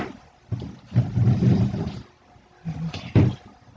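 A person's wordless vocal sounds: a sharp burst of breath at the start, then a low drawn-out vocal sound about a second in, and short voiced sounds again about three seconds in.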